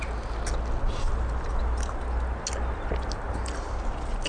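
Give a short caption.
A person chewing a small piece of juicy Meyer lemon, with scattered small mouth clicks over a steady low rumble.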